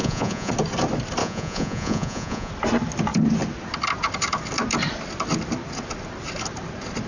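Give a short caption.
Irregular metal clinks and knocks of hand work on a VAZ 2106's front suspension as a new ball joint is fitted and bolted in, with a few sharper knocks standing out.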